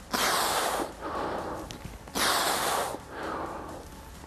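A man breathing hard from the effort of dumbbell upright rows. He exhales sharply and forcefully about every two seconds, with softer breaths in between.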